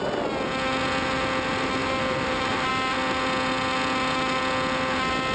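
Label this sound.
electric motor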